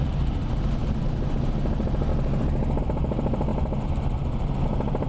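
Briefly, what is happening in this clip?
Helicopter rotor and engine running steadily in cruising flight, heard on board as a constant loud drone with a strong low hum.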